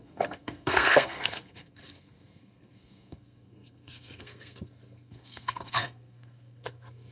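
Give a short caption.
Unboxing handling noise: a display panel and its cardboard box insert handled on a desk, with rubbing and several sharp knocks.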